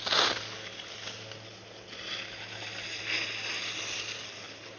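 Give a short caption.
Skis hissing and scraping over chopped-up snow in a few spurts.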